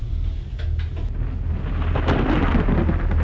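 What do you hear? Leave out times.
A deep, steady rumble on the film's soundtrack.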